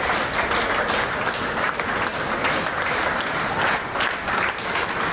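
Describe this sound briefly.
Steady applause from many people clapping their hands together.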